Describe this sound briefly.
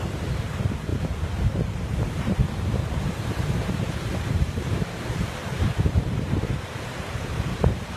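Strong wind buffeting the microphone: an uneven, gusty low rumble with a rushing hiss above it.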